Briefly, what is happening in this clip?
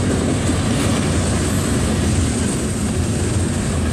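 CSX double-stack intermodal freight train rolling steadily past a grade crossing: a continuous rumble of wheels and well cars, with clickety-clack over the rail joints.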